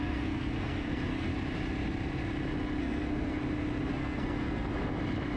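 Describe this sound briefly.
Yamaha TW200's single-cylinder four-stroke engine running under way at a steady cruise.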